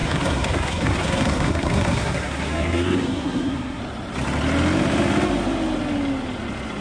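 Massey Ferguson 245 DI tractor's three-cylinder Simpsons diesel engine running, revved up and back down twice, about three seconds in and again around five seconds in.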